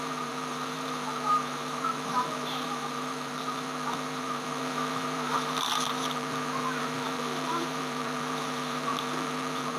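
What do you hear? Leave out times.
Steady electrical mains hum picked up in the recording, made of several constant tones. A few faint clicks sound over it.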